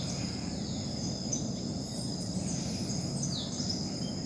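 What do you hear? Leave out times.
Outdoor waterside ambience: insects droning steadily at a high pitch, with many short falling chirps scattered through and a low steady rumble underneath.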